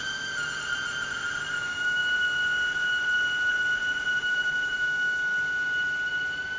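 A steady high-pitched whistle over a faint hiss from water forced through nearly closed valves on a pressure-reducing-valve test rig, as the flow is throttled toward zero against high upstream pressure. The pitch dips slightly about half a second in and lifts a little near the end.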